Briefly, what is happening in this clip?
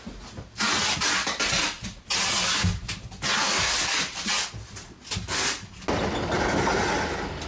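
A ladder truck's engine running with a steady low hum.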